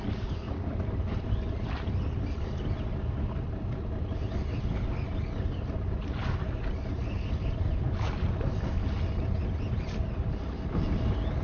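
A boat engine running steadily, a constant low rumble with wind on the microphone. A few short clicks come through over it.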